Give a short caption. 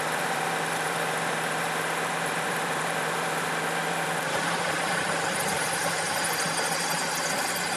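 A few faint clicks.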